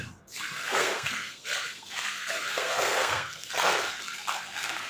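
Clear plastic clothing packaging crinkling and rustling as it is handled and unwrapped, starting suddenly and going on in irregular swells.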